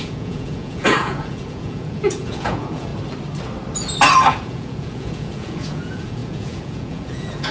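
A man coughing several times at intervals, with a harder cough about halfway through, over a steady low hum.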